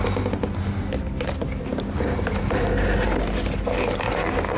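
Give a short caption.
Cardboard smartphone box being handled and opened by hand: irregular light scraping, rubbing and small taps of the cardboard as the lid is worked loose, over a steady low hum.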